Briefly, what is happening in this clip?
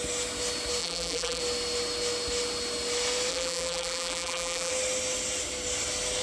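Vacuum cleaner running and sucking.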